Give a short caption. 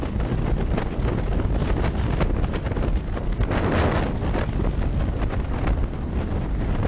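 Heavy wind buffeting on the microphone of a camera riding on a moving trials motorcycle, with the bike's engine running underneath. The noise is steady and rough, without a clear engine note.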